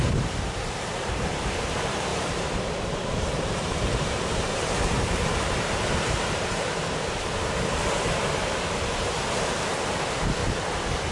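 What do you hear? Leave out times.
Steady rush of surf breaking on an offshore reef, with wind buffeting the microphone in deep gusts a few times.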